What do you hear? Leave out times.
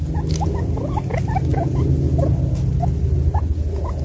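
Natal spurfowl pecking seed from a plastic bottle feeder: irregular sharp taps and clicks of beaks striking the plastic and the grain, over a steady low rumble.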